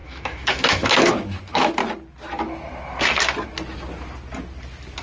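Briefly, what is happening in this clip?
Irregular footsteps crunching and scuffing over rubble and debris on a concrete floor, with a few louder scrapes.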